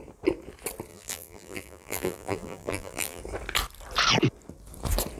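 Close-miked ASMR eating: biting into and chewing a folded slice of pizza, a string of irregular crunches and mouth clicks.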